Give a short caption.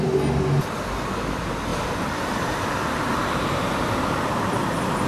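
Road traffic on a city street: a steady rush of passing cars.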